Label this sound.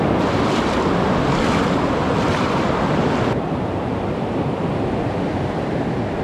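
stream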